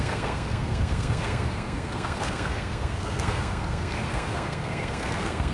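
Wind buffeting the microphone: a steady, unpitched low rumble that swells and eases, with a few faint ticks above it.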